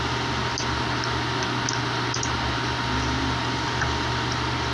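Computer mouse clicking: a handful of short, faint clicks, several in the first half and one about four seconds in, over a faint steady low hum.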